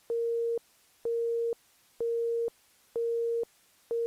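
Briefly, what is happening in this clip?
Isochronic tone.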